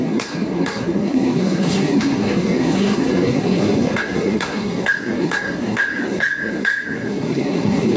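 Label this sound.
hammer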